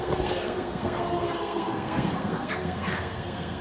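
Electric commuter train with double-deck cars running past a station platform, with a steady hum.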